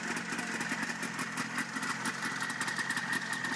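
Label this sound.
snowmobile engine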